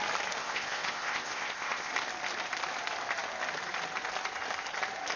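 Audience applauding steadily: dense clapping from many hands. A faint held tone sits under it, sliding down slightly in pitch and stopping near the end.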